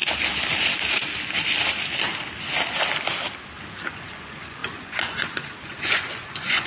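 Plastic packaging rustling and crinkling as a parcel is unwrapped by hand, then quieter handling of paper and a small cardboard box with a few sharp taps past the middle.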